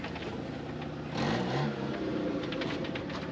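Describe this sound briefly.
Jeep Wrangler engine revving up and down several times as it works a trail.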